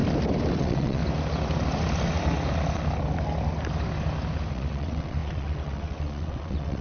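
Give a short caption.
The Junkers Ju 52/3m's three Pratt & Whitney R-1340 Wasp nine-cylinder radial engines running at taxi power, a steady deep drone.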